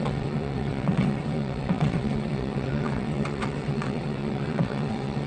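Scattered light taps and clicks from handling a plastic cup of acrylic pouring paint and a small balloon, over a steady low hum.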